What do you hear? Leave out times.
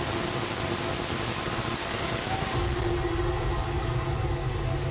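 Rocket engine with a 3D-printed nozzle hot-firing on a test stand.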